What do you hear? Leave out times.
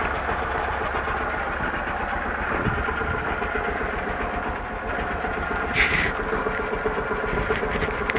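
Motorcycle engine idling steadily.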